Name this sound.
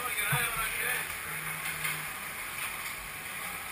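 voices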